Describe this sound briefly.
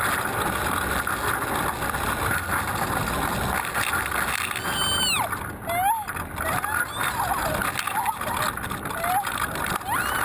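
Steel roller coaster ride heard from a camera on the car: loud wind rushing over the microphone mixed with the rumble of the train on the track, with riders' voices rising over it a few times.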